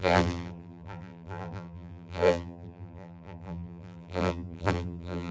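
About five separate clunks and rattles of a gas stove's sheet-metal back panel as it is pushed into place and screwed down by hand.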